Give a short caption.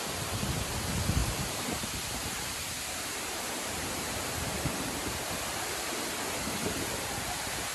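Varone waterfall pouring into its enclosed rock gorge: a steady, dense rush of falling water.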